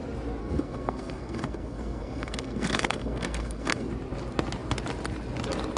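A plastic snack pouch crinkling and rustling as it is pulled from its display box and handled, with a few sharp clicks, over a steady low hum.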